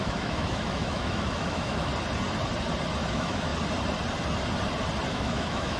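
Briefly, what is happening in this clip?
Sandstone Falls, a wide, low waterfall and rapids on the New River, rushing steadily as white water pours over the rock ledges.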